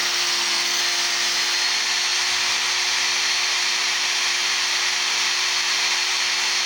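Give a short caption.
Work Sharp Ken Onion Edition electric belt sharpener running steadily, with a steel chisel pressed against its moving abrasive belt: a steady grinding hiss over the motor's whine.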